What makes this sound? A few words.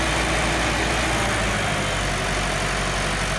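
tractor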